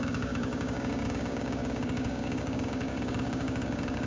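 Small 49cc mini ATV engine running steadily and loud, its exhaust coming through a homemade muffler wrapped in foil and packed with steel wool. The makeshift silencer has done little to quiet it.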